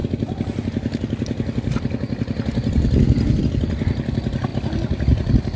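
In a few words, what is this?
engine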